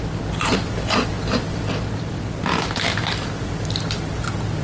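Crunching and chewing of small tomato-flavoured ring-shaped chips (Yumos): a few short, sharp crunches, with a louder group of three about two and a half seconds in.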